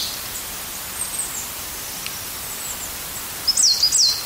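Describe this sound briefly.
Small woodland songbirds singing.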